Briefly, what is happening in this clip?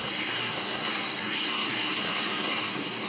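Simpson 4200 PSI gas pressure washer, its engine running steadily, with loud hissing bursts of high-pressure spray blasting concrete steps each time the wand is triggered, several times over.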